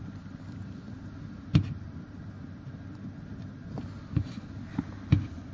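A steady low hum with a few sharp knocks: one about one and a half seconds in and three close together near the end.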